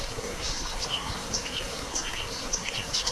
birds went crazy this morning, some of them Ive never heard before.
Poznan, Poland, 29 May 2011, 09:42